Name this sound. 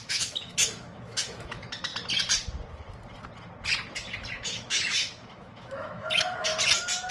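budgie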